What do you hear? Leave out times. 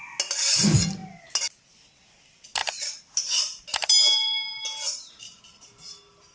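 Metal spatula scraping and knocking against a kadai and a stainless-steel bowl as fish curry is tipped out, with clinks and clatters of metal on metal.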